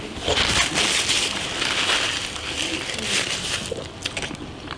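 Close crinkling and rustling, loudest in the first few seconds, over the mouth sounds of a bite of sourdough sandwich being chewed.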